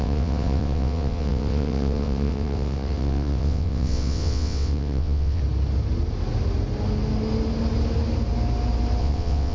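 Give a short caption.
Volvo B7TL double-decker bus running, heard from the upper deck: the engine and ZF automatic gearbox whine steadily.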